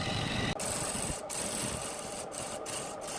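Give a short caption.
A hand-held gouge cutting into a wooden blank spinning on a wood lathe: a continuous rasping cut with shavings flying off, over the lathe's steady hum, broken by many brief breaks.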